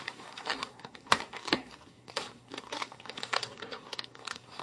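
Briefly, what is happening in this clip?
Clear plastic packaging bag crinkling and crackling as hands pull it open and handle it, a run of irregular sharp crackles.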